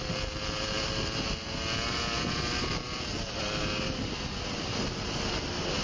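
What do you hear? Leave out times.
Off-road motorcycle engine running under way on a gravel road, its note rising and falling with the throttle, under heavy wind noise on the microphone and tyre rumble.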